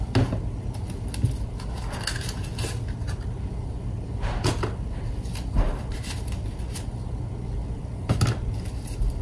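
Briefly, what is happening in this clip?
Folded paper model being handled: scattered light clicks, taps and rustles as the paper frame and prism pieces are flexed, pulled apart and set down on a cutting mat.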